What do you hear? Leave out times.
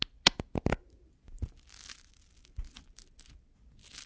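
Close-miked crunching, scraping and tearing as pressed powder cosmetics are crushed and broken apart with a clear tool. The sounds come as a string of separate strokes and sharp clicks with short quiet gaps between them.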